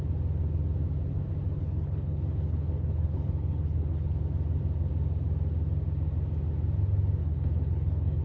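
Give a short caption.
Cabin noise inside a Tosa Kuroshio Railway 9640 series diesel railcar: a steady low engine and running rumble as the train slows into a station.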